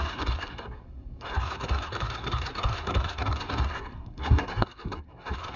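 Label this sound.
ATV engine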